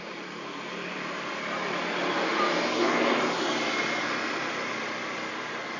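A vehicle passing by: a rushing noise that swells to its loudest about three seconds in, then fades away.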